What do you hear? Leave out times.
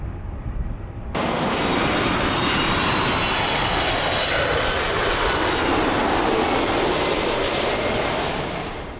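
Delta Boeing 767 twin-jet on final approach.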